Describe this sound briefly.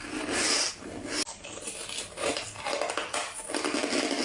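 Close-miked crunching of shaved ice and freezer frost being bitten and chewed, a dense, irregular crackle. A metal spoon scrapes and clinks against a plastic container between bites. The crunching is broken by a few abrupt cuts.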